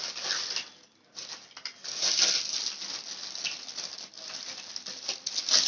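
Clear plastic bag crinkling and rustling as hands work inside it, handling the plastic walker wheels it holds, with a short pause about a second in.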